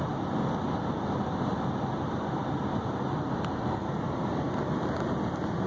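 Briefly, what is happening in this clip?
Steady road noise inside a moving car's cabin: tyres rolling on pavement and the engine running at an even speed, unchanging throughout.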